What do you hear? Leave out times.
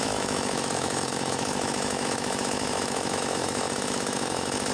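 Stihl top-handle two-stroke chainsaw idling steadily at about 3,100 rpm while its carburetor is being tuned.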